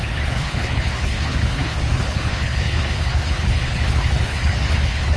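Steady low outdoor rumble with an even hiss above it.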